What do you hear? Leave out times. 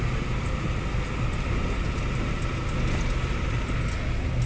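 Loaded goods truck's engine running steadily at cruising speed, with road and wind noise. It is heard from inside the cab as a continuous low rumble.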